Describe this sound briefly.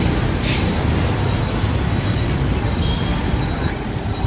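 Steady street-traffic noise: a continuous low rumble of motorbikes and other vehicles passing on a busy city road.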